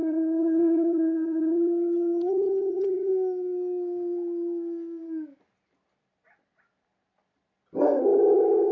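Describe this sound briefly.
A dog howling in answer to coyotes.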